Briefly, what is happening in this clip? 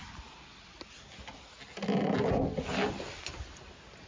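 Fiat Fiorino van's bonnet being opened by hand.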